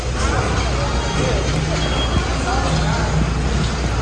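Airport terminal ambience: a steady low rumble with faint, indistinct voices in the background and one sharp click just after the start.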